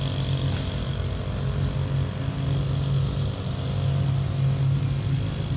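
Steady low drone of a running motor with a faint high hiss over it.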